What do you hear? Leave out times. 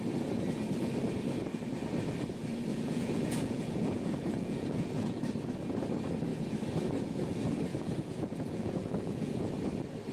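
Express passenger train running at speed: a steady, loud rumble of the coaches on the track, with occasional sharp clicks from the wheels.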